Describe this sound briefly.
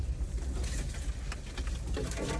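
Off-road side-by-side vehicle's engine running steadily at low speed on a rough dirt trail, with scattered knocks, creaks and rattles as it goes over the bumps.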